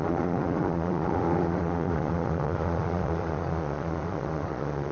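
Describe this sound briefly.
Boeing airliner's jet engines running up.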